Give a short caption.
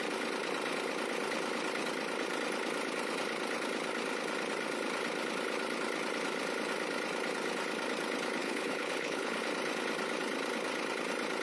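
Hino 500 FM260JD truck's six-cylinder diesel engine idling steadily and noisily at its normal idle speed.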